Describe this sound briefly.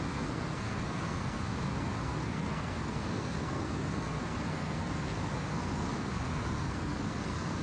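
Loud, steady rush of wind over the microphone of a camera mounted on an aircraft in flight.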